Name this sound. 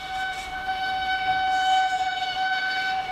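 passenger train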